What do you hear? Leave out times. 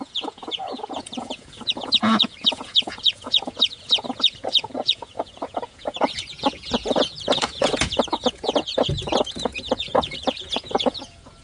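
A hen clucking while her small chicks peep rapidly and high-pitched inside a woven bamboo nesting basket.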